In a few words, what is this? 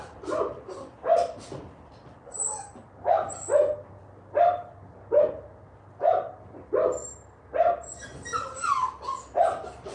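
dog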